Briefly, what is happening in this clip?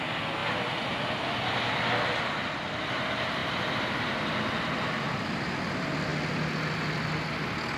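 A column of large farm tractors driving past on a road, their diesel engines running under a steady rush of traffic noise.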